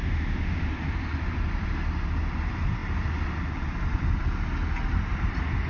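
Fire engines' diesel engines idling in the station bays: a steady low rumble.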